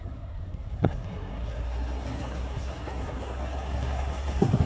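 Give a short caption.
International Dresser TD8G crawler dozer's diesel engine running steadily, a low rumble with a faint whine over it. A few sharp knocks stand out at irregular intervals.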